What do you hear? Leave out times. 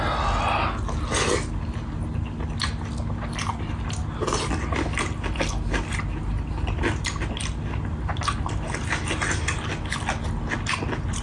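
Eating sounds from close by: a person chewing rice and fried buffalo meat eaten by hand, with many small, irregular wet clicks and smacks.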